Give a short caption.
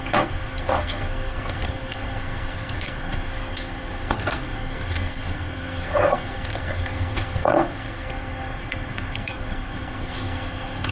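Scattered clicks, taps and clatter of multimeter test leads and wires being handled on a bench, probe plugs pushed into the meter's jacks and onto a power board's terminal posts.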